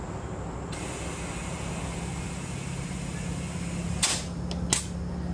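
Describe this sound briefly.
Air-hose tyre inflator on a ute's tyre valve.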